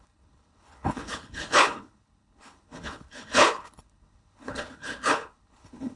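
Kitchen knife slicing through rolled pastry dough and scraping on the table, in three short bursts of several strokes each, about a second and a half apart, with a lighter one near the end.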